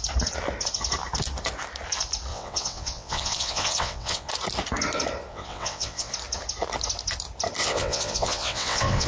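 Wood chisel paring shavings off the end of a debarked round stick to shape a tenon: an irregular run of short, crisp scraping and cracking cuts.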